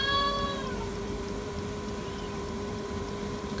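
A domestic cat meowing once, a single call about a second long that drops slightly in pitch at its end: the cat asking for its lunch.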